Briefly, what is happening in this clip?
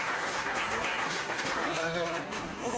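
Audience applauding.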